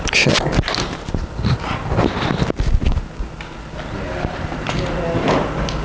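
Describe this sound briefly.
Scattered clicks and knocks of an HDMI cable and adapter being handled and plugged in, with murmured voices in the room.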